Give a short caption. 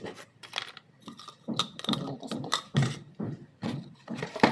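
Small household clutter (plastic odds and ends, phone cases, a cardboard box) being picked up, set down and shuffled by hand.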